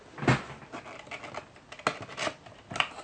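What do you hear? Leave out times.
Hands unpacking a boxed die-cast model airliner: the cardboard box and its insert sliding and scraping, and the yellowed plastic cradle crinkling and clicking, in irregular rustles and sharp clicks.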